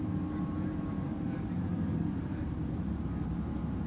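Class 165 diesel multiple unit heard from on board at speed: its underfloor Perkins diesel engine running hard with a steady drone, over the rumble of wheels on rail.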